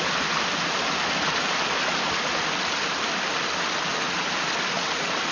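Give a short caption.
A small mountain stream cascading over rocks: a steady rush of falling water.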